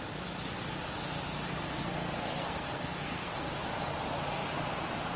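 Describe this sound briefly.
A steady low rumble with an even hiss over it, unchanging throughout, like a distant engine or traffic.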